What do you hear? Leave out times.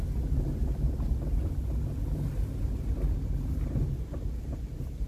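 Wind buffeting the microphone: a steady, gusting low rumble.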